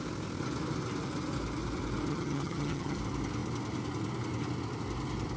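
New Holland combine harvester running steadily while it cuts rice, its diesel engine and threshing machinery making a continuous, even drone.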